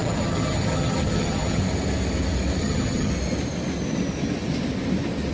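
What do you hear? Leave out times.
Norfolk Southern diesel freight locomotive passing close by.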